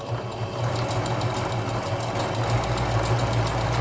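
Electric sewing machine stitching an appliqué, its needle going at a fast, even rhythm over a steady motor hum. It is softer for the first second, then picks up to steady stitching.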